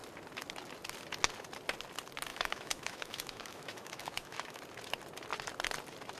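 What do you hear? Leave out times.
Fire crackling: irregular snaps and pops over a soft hiss.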